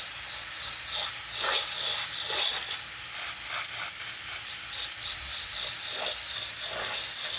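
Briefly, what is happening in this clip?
Cordless drill spinning an abrasive disc pad against a rusty steel truck frame rail: a steady high grinding rasp, with the drill motor's whir underneath, stripping rust and scale down to bare metal. It cuts in abruptly and keeps an even level.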